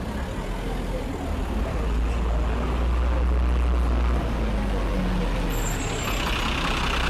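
Heavy road vehicle running close by in street traffic, a loud steady low rumble; a hiss joins it about five and a half seconds in.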